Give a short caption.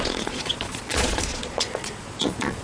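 Handling noise from threading cord through a leather moccasin with pliers: scattered small clicks and rustles of the pliers, plastic sewing clips, leather and cord.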